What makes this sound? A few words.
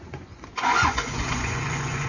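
van engine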